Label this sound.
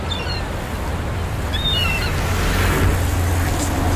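rushing noise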